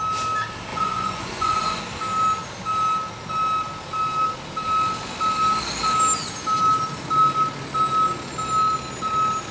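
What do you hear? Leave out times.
Garbage truck backing up.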